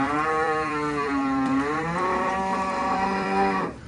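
A head of cattle trapped in deep mud mooing in one long call of about four seconds, its pitch dipping and shifting partway through before it stops near the end.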